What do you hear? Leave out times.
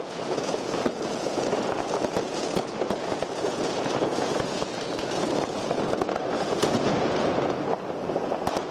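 Fireworks: ground fountains spraying sparks, with dense, continuous crackling and popping and many firecrackers going off.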